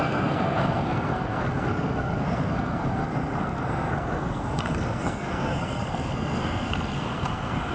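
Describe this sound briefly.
Airbus A320 jet engines at climb power as the airliner passes overhead and moves away.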